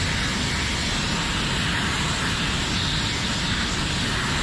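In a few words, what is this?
sandblaster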